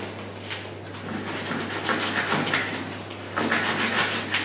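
Plastic food packaging crinkling and rustling as it is cut and pulled open with a knife, faint at first and busier from about one and a half seconds in.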